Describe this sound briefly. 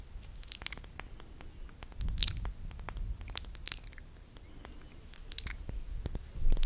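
Close-miked ASMR mouth sounds: irregular wet clicks and smacks right at the microphone, with soft low rustles from a makeup brush stroked over the microphone's windscreen.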